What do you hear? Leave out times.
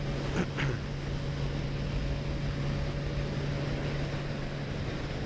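Motorcycle engine running at a steady, even pitch while cruising in sixth gear, with constant wind and road rush over it.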